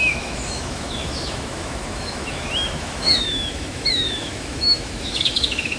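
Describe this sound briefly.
Forest birds calling.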